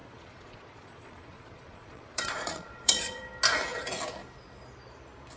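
Cookware clinking as a glass lid comes off an aluminium kadai and a steel ladle stirs inside it: three sharp ringing clinks about two to three and a half seconds in, then a small click, over a steady low hum.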